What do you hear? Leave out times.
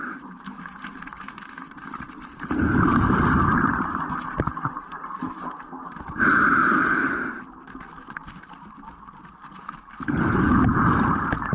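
Scuba diver breathing through a regulator: a short hissing inhale alternates with a longer bubbling exhale, about four full breaths. Scattered clicks and scrapes sound between them.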